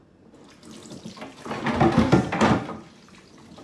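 Kitchen tap running into a stainless steel sink while a cloth is rinsed under it, the water splashing. It starts about half a second in, is loudest in the middle and dies down about three seconds in.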